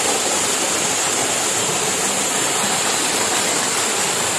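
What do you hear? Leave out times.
Small waterfall pouring down rock into a plunge pool: a steady rush of falling and splashing water.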